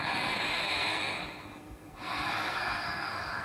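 A woman's slow, audible yoga breaths: two long, soft breaths of about a second and a half each, with a short pause between, paced with the movement of opening and rounding the spine.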